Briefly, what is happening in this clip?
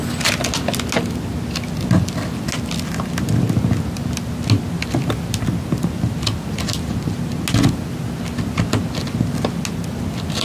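Paper backing being picked up with a wooden stick and peeled off the sticky adhesive of a sand art board: irregular sharp crackles and paper crinkles.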